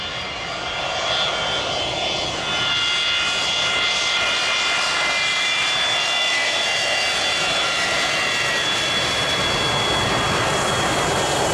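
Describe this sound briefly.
Boeing 727's three Pratt & Whitney JT8D turbofans at takeoff power on the takeoff roll.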